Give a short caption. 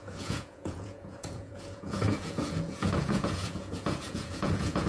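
Wire whisk beating thick cake batter by hand in a glass bowl.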